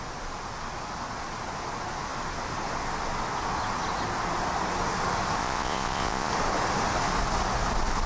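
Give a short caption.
Outdoor ambience picked up by a camcorder's built-in microphone: wind buffeting the microphone as a rough low rumble over a steady rushing noise.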